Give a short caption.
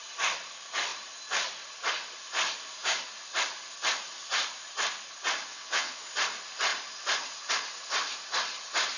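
SNCF 141 R 1126, a two-cylinder 2-8-2 steam locomotive, working hard with sharp, even exhaust chuffs from its chimney.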